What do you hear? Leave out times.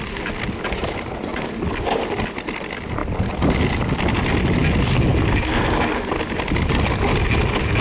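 Mountain bike riding along a leaf-covered dirt trail: tyres rolling over dry leaves and dirt under heavy wind buffeting on the microphone, rising and falling as the bike moves.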